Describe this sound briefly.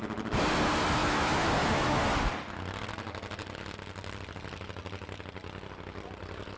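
Drag-racing motorcycle engine running with a steady rapid beat.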